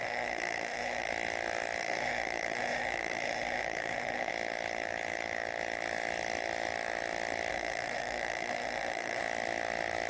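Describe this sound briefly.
Welding arc on aluminium pipe giving a loud, steady buzz.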